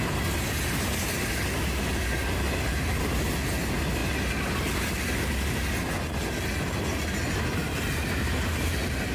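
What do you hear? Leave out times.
Florida East Coast Railway freight train rolling past.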